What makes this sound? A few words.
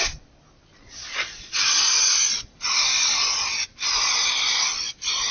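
spray can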